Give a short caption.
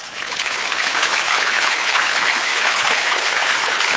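Large arena crowd applauding.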